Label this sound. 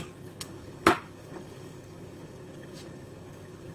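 potato masher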